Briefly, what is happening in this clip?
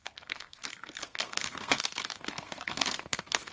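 Plastic zip-lock bag crinkling and crackling as it is handled and worked open, in dense irregular bursts of rustle.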